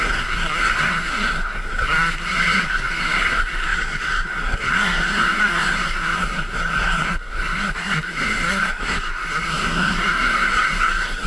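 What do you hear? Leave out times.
Ice racing kart's engine, close to the onboard camera, running hard at high revs and dropping in pitch for a moment several times before climbing again, as the driver lifts for corners and accelerates out.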